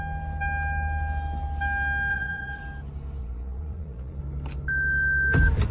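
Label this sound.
convertible roof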